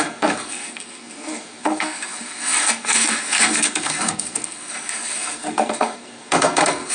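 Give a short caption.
Metal ash scoop box scraping ash across the firebrick floor of a wood stove's firebox in repeated rasping strokes, with a few sharp knocks of the scoop against the stove.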